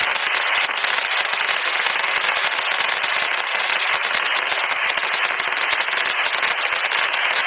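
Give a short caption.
Festival fireworks display: a dense, rapid string of firecracker blasts running together into a continuous crackle.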